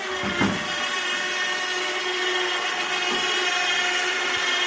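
Electric boat winch motor running steadily under load, winding in its cable as it tips a drift boat up on end on its trailer. It is a steady whine that cuts off suddenly near the end.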